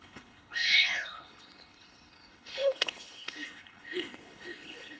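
A domestic cat meowing: one clear meow about half a second in, followed by a few fainter, shorter sounds.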